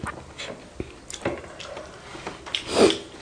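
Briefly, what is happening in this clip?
Wet mouth sounds of eating pork curry and rice by hand: lip smacks and chewing.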